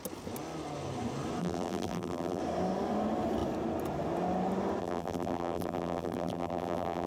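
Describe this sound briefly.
A car stands idling quietly.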